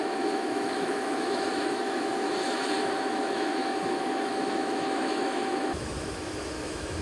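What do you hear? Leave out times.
Steady whine and hum of airfield machinery around a parked E-3A AWACS aircraft, with a constant tone over a noisy drone.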